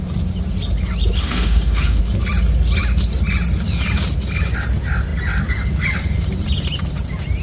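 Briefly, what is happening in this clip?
Farmyard chickens clucking.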